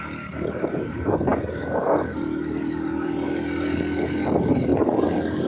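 Motorcycle engine running steadily while riding along a dirt road, with irregular swells of wind noise on the microphone.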